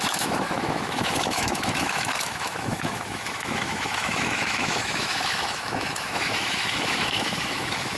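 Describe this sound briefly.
Wind buffeting the microphone of a camera on a moving mountain bike, mixed with the tyres rolling over a dirt road.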